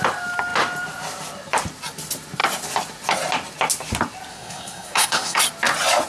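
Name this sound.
knife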